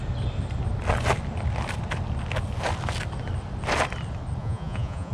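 Scattered light scuffs and clicks on gravel, about eight over a few seconds, over a low steady hum, as a person moves about on foot.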